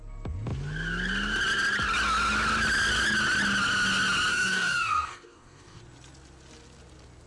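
A 1999 Ford Mustang GT's 4.6-litre V8 revs up and is held high while the rear tyres spin and squeal loudly in a smoky burnout. The squeal cuts off about five seconds in.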